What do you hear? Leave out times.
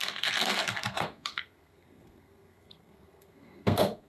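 Plastic wrapping crinkling and a cardboard box being handled as parts are unpacked, in a series of rustling bursts.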